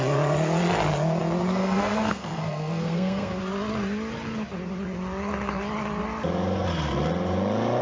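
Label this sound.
race car engine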